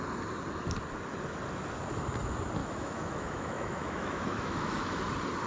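Steady rushing of a shallow river running over rocks, with one small click about half a second in.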